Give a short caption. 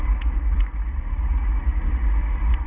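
Steady low rumble of wind and road noise from a camera moving along a road, with scattered light clicks and rattles.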